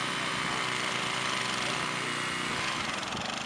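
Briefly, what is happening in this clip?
Small petrol engine of trackside rail equipment running steadily.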